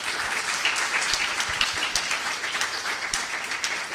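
Audience applauding: dense, steady clapping from many hands that begins to thin out near the end.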